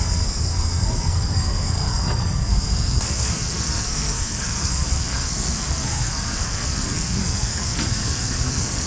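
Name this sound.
insects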